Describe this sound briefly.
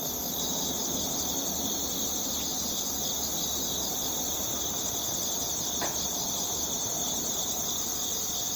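A steady chorus of night insects chirping in rapid, continuous trills.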